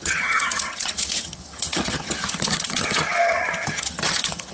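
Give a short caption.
Small campfire of dry twigs crackling with irregular sharp pops, with pieces of salo roasting on sticks over it.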